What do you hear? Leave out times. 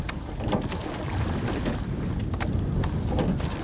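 Wind buffeting the microphone over water rushing past a sweep-oared rowing shell.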